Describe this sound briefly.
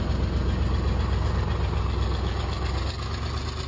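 Class 35 Hymek diesel-hydraulic locomotive idling.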